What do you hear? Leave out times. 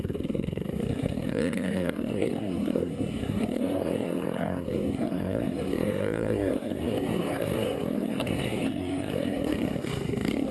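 Off-road dirt bike engine heard up close from the rider's helmet, revving up and down continuously as it is ridden hard over rough, rocky trail, with clattering from the bike over the rocks.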